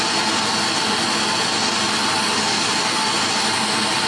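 Bernzomatic trigger-start gas torch burning with a steady flame hiss as it heats a copper pipe coupling to sweat a soldered joint.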